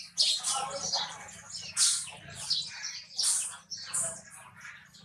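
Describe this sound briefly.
Many small birds chirping busily, with short high calls overlapping one another, over a faint steady low hum.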